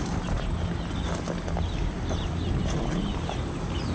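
Footsteps on a dirt garden path with a steady low rumble, scattered soft clicks and faint bird chirps.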